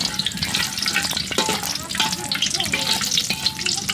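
Whole cardamom and cinnamon sizzling and crackling in hot oil in a metal karahi, while a metal spatula stirs and scrapes across the pan.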